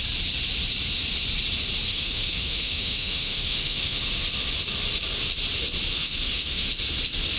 汴洲公園, Taoyuan Dist. - in the park
in the park, Cicada cry, Face funeral home, traffic sound